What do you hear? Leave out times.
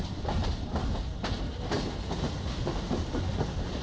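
Passenger train coaches rolling along the track, heard from an open doorway: a steady rumble of steel wheels on rail with a continuous rapid clatter of clicks as the wheels cross rail joints.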